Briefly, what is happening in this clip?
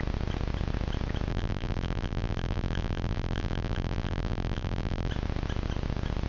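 Steady hiss from a trail camera's microphone, with short high chirps from a small bird repeating many times in the background.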